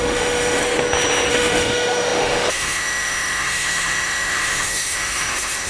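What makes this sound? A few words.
vacuum cleaner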